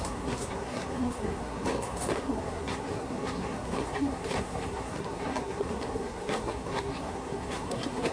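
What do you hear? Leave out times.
A person eating close to the microphone: biting and crunching raw cucumber dipped in sambal.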